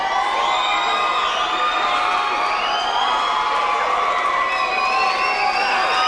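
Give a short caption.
Large concert crowd cheering and screaming, with many high shrieks and whoops.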